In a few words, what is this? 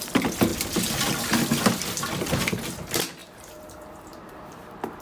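pouring water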